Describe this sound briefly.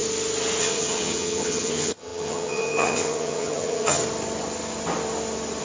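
Steady hum of factory machinery with a high hiss over it, with a few light knocks and clicks of metal being handled.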